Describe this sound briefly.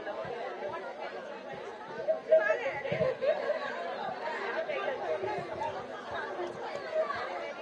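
Crowd of schoolchildren chattering, many indistinct voices at once.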